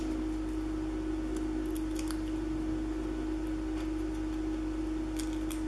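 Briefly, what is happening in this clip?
Soft clicks and rustles of foam dimensional adhesive squares being peeled from their backing and pressed onto paper cut-outs.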